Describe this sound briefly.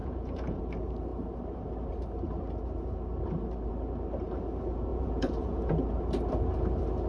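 Fishing boat's engine running steadily underway, a constant low hum.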